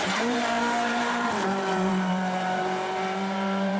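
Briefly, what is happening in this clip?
Race car engine running hard at high revs, its pitch held fairly steady with small rises and falls, with tyre squeal.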